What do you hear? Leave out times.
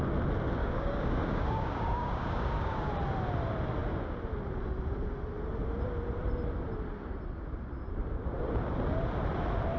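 Airflow of a paraglider in flight buffeting the action camera's microphone: a steady, loud rushing rumble. A faint whistle slowly wavers up and down in pitch through it.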